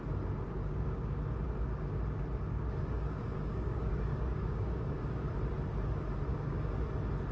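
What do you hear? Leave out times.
Steady cabin roar of an Airbus A220-100 climbing after takeoff, from its Pratt & Whitney PW1000G geared turbofan engines and the airflow, with a heavy low rumble and faint steady tones.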